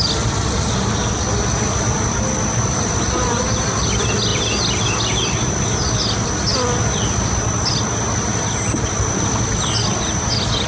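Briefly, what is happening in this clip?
Honey bees buzzing faintly around an open hive, under a steady, thin, high insect trill.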